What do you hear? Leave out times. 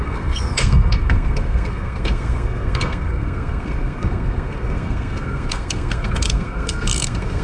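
A ratchet with a long socket extension at work on the spark plugs: scattered metal clicks and knocks.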